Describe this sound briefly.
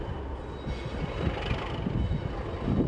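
Two Class 37 diesel-electric locomotives, each with an English Electric 12-cylinder engine, working hard as they haul a passenger train.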